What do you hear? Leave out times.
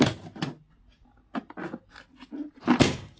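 Hands squeezing and rubbing inflated rubber balloons: a series of irregular rubbery squeaks and thumps.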